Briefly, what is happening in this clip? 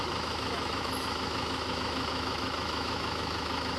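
Mahindra 415 DI tractor's four-cylinder diesel engine idling steadily.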